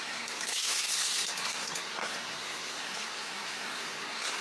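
Clear plastic packaging crinkling as a wrist rest in its bag is handled, in a burst about a second in, followed by two short light clicks.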